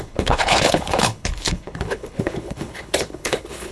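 A cardboard box and the foil-wrapped card pack inside it being handled: crinkling and rustling for about a second, then scattered taps, with two sharp clicks about three seconds in.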